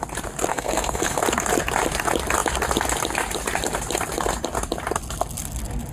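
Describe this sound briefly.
Audience applauding.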